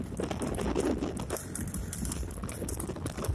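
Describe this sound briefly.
Horse's hooves clip-clopping quickly on a paved road as it trots past, pulling a light two-wheeled sulky cart.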